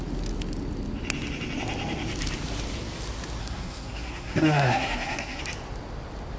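A man breathing hard, with one short groan that falls in pitch about four seconds in.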